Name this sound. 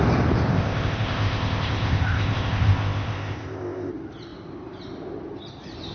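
geese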